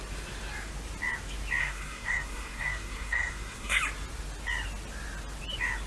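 A bird calling faintly in the background: a run of short, evenly spaced notes about two a second, with a different, gliding call about three and a half seconds in.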